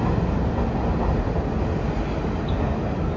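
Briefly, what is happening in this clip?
New York City Subway R46 train running past along the platform.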